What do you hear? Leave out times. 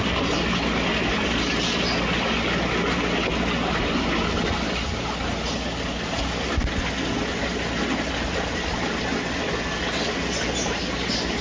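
Water sloshing and trickling with small crackling pops, over a steady low hum.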